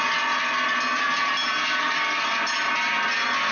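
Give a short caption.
Many large cowbells clanging together as a herd of cows walks, the bells overlapping in a steady, unbroken jangle.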